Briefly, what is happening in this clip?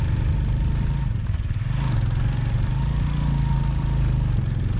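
Motorcycle engine running steadily while riding.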